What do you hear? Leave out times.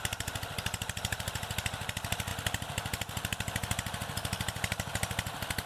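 A 12 HP single-cylinder diesel engine on a two-wheel power tiller, running steadily under load with a rapid, even chugging beat as it tills a flooded paddy field.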